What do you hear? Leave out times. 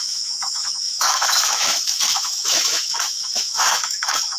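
Palm King Pro egrek, a sickle on a long pole, cutting oil palm fronds overhead: repeated sharp cracks and knocks of the blade biting and the pole working, with a few longer rustling crashes of cut fronds coming down.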